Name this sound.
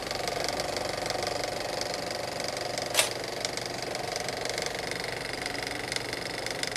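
machine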